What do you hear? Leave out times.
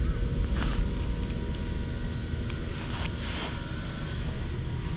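Steady low outdoor rumble, with a few faint brief rustles.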